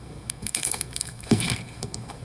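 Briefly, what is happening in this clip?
Light handling noises of a paper card and a plastic glue bottle.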